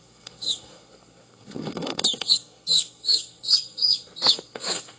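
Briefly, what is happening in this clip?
A baby chick peeping loudly while held in cupped hands.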